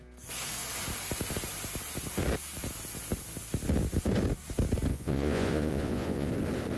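BestArc BTC500DP plasma cutter cutting through a steel horseshoe at about 30 amps: a loud, steady hiss of air and arc with crackling. It starts about half a second in and cuts off suddenly at the end.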